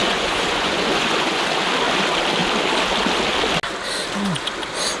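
Shallow jungle stream running steadily over rocks, cutting off suddenly nearly four seconds in, leaving a quieter background with a few light clicks.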